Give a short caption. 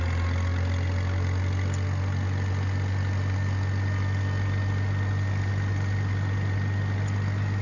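Vintage tractor engine running steadily at road speed, heard close to its own exhaust stack: a loud, even low drone with a fine regular pulsing beat.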